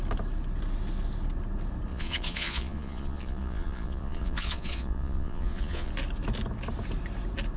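Crunchy fried corn tostada shells being bitten and chewed, with bursts of crackling crunch about two and a half and four and a half seconds in, over a steady low hum.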